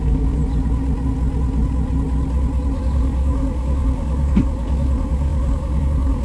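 Hoverboard hub motor spun by the spin bike as a generator, humming steadily while it puts out about 165 watts, its hum wavering slightly in pitch. A single click about four and a half seconds in.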